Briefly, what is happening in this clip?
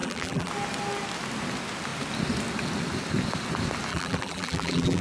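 Monsoon rain falling steadily, with many separate drops clicking close by.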